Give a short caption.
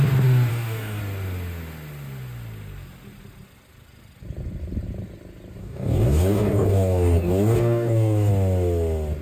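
Hyundai i20 N's 1.6-litre turbocharged four-cylinder engine being revved repeatedly at a standstill, each rev rising and falling back. There are three sets of four or five revs.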